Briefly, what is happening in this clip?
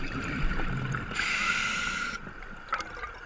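Scuba breathing underwater through a regulator.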